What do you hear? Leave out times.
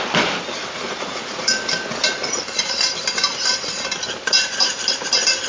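A wire whisk scraping and clinking against the inside of a stainless steel saucepan, stirring a milk-and-cornstarch pudding mixture.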